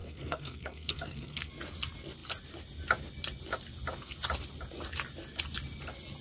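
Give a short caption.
A steady high-pitched insect trill, pulsing rapidly and without a break, over soft wet clicks and smacks of two people eating rice and egg curry with their hands from steel plates.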